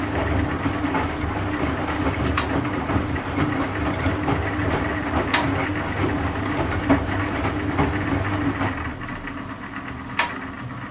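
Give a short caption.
Bendix 7128 washing machine turning its drum during the wash.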